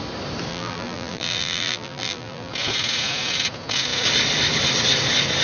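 Sandpaper on a hand sanding block rubbed back and forth over cured gelcoat to flatten a repair, a rough scratchy hiss in runs of strokes with short breaks about one and a half, two, and three and a half seconds in.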